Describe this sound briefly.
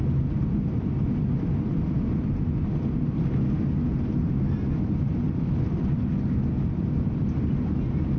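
Steady cabin noise of an Airbus A350-900 taxiing: a low rumble from its Rolls-Royce Trent XWB engines at taxi power, with a faint steady hum.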